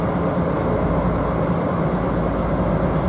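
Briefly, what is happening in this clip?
DD51 diesel-hydraulic locomotive's engines running as it moves slowly while shunting.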